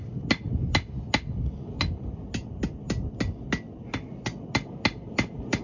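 Hand hammer striking a hot ring of 5/16-inch steel rod on an anvil to flatten it. Steady blows come about three a second, each with a short metallic ring.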